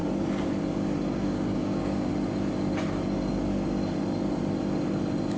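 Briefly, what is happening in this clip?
A steady low background hum with a few faint, sharp clicks and ticks scattered through it. The clicks come from a precision screwdriver tip working a tiny screw into the bottom edge of an iPhone 8's metal frame beside the charging port.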